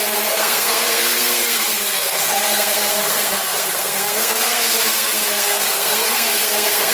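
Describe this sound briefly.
Small toy quadcopter drone's motors and propellers whirring.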